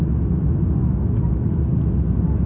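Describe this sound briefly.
Steady, loud low rumble of an Airbus A330's cabin during the climb after takeoff: the Rolls-Royce Trent 700 turbofans at climb power and air rushing past the fuselage, heard inside from a window seat over the wing.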